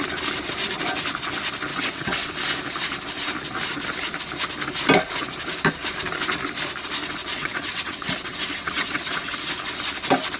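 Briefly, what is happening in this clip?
Fish and vegetable broth boiling in a stainless steel pot with a steady hiss, broken by a number of sharp metal clinks of a ladle against the pot.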